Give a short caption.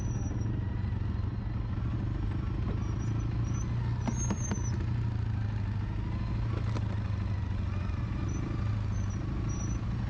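CFMOTO 625 ATV engine running steadily at low speed while crawling along a dirt forest track, with short high squeaks now and then.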